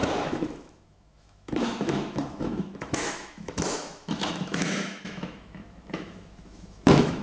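Large hard-plastic food storage container being handled as its lid is fitted and pressed down: a run of plastic taps, clicks and rattles, then one loud knock about six and a half seconds in.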